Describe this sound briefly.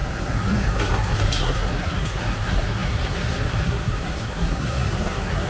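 Car ferry's engines and propellers running as it manoeuvres beside the dock: a steady low drone with a few held tones.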